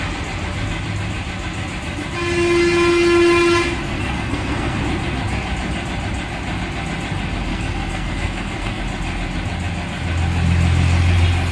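Steady background traffic noise with a vehicle horn sounding once for about a second and a half, about two seconds in. Near the end a low hum swells for a second or so and falls away.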